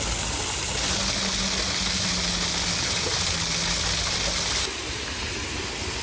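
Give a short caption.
Small waterfall splashing down a rock wall into a pond.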